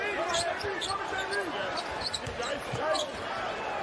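Basketball being dribbled on a hardwood arena court during live play, over a steady bed of arena crowd noise and voices.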